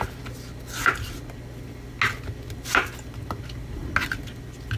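Kitchen knife slicing through peeled squash and striking a wooden cutting board: four sharp chops at roughly one-second intervals, then a few fainter taps.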